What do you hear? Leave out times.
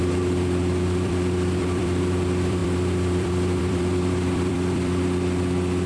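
Cabin sound of a Bombardier DHC8-Q400's Pratt & Whitney PW150A turboprops and six-bladed propellers in flight: a steady deep propeller drone with several low hum tones over rushing air noise, unchanging throughout.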